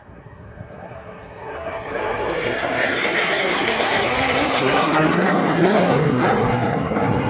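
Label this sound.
jet aircraft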